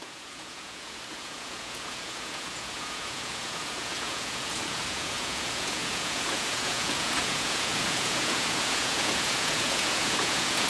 Soundscapes > Nature
33 Minute Thunderstorm
A thunderstorm recorded by my condo's deck with MANY loud thunderclaps. I couldn't get a gradual buildup with the storm approaching due to landscapers mowing the grass. They stuck around till the last minute! They left as soon as the rain started falling so I began recording from there. My wind chimes are also heard throughout the recording. Recorded with my usual Zoom H6 Essential. Edited with AVS Audio editor.